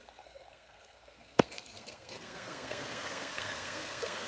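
Shallow stream running over stones: faint at first, then louder and steadier from about two and a half seconds in. One sharp click about one and a half seconds in is the loudest sound.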